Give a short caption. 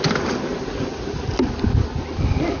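Honeybees buzzing steadily in an opened hive box.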